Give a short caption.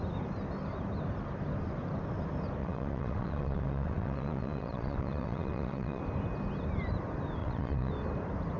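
Steady low rumble of a distant jet airliner on the runway, with small birds chirping faintly throughout.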